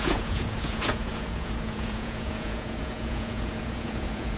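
Steady hiss with a low electrical hum, and a few light clicks in the first second.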